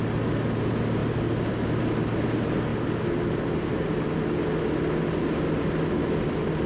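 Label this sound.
car engine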